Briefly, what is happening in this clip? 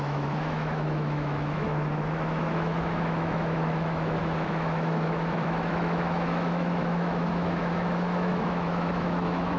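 Kawasaki SX-R 1500 stand-up jet ski's four-stroke four-cylinder engine running at a steady speed, its pitch shifting only slightly, over a loud steady rushing noise.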